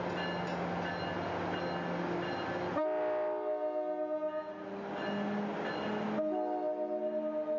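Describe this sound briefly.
NJ Transit ALP-45DP locomotive arriving under diesel power with its engine drone steady.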